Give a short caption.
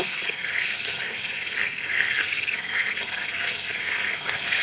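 A chorus of frogs croaking from the reeds.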